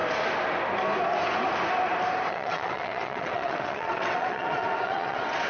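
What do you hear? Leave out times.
Ice hockey game heard from the stands: crowd voices and shouts over a steady din in the rink, with a few sharp knocks of stick and puck.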